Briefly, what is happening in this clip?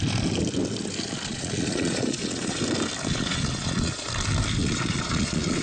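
A steady stream of water pouring from a fountain pipe and splashing into a livestock watering trough and onto stones.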